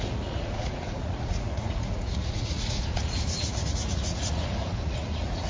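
Stick of dry pastel scratching across sketchbook paper in quick back-and-forth strokes, loudest from about two seconds in until near the end.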